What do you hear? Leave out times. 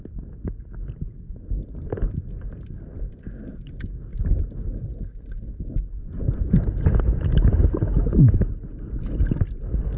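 Seawater sloshing and gurgling around a camera held at and below the surface, with a muffled low rumble and many irregular knocks and clicks from the water moving against it.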